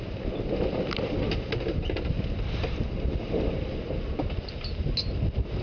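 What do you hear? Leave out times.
Wind buffeting the microphone and water rushing past a sailboat under way, a steady low rumble with a few sharp clicks and knocks from gear aboard.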